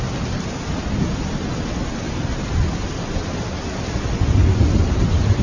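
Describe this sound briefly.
Thunderstorm: steady rain hissing, with deep rolls of thunder.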